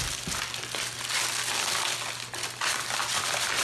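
Clear plastic packaging and small plastic bags of diamond painting drills crinkling as they are handled, a dense run of crackles.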